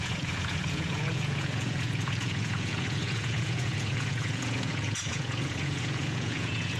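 Steady loud hiss over a constant low hum, with a single short knock about five seconds in.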